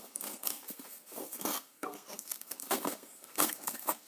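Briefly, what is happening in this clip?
Serrated kitchen knife sawing and scraping through plastic packing tape on a cardboard box, a quick irregular run of scratches and tearing.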